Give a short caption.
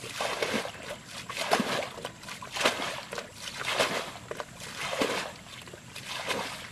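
Water being bailed from a shallow ditch with a bucket.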